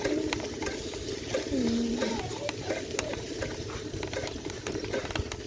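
Bicycle tyres rolling over frosty pavement: a steady gritty crackle with scattered small clicks and a low rumble underneath.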